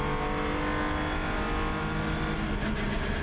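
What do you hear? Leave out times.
Nissan Skyline C10 Hakosuka's straight-six engine pulling hard under acceleration, heard from inside the cabin.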